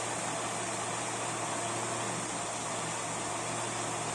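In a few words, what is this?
blender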